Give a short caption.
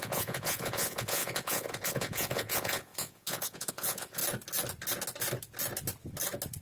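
Socket ratchet clicking rapidly as bolts on the seat's mounting base are tightened.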